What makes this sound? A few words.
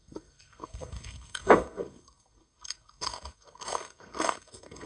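chewing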